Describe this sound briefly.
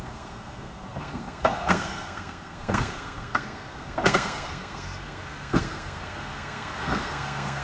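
Electric roller shutter garage door opening.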